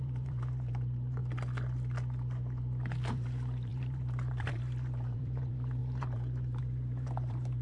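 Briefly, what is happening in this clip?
A large boat's machinery running with a steady low hum, with scattered small clicks and ticks throughout.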